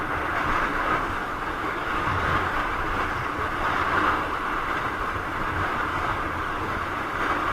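Steady rushing and churning of whitewater in a river rapid around an inflatable raft.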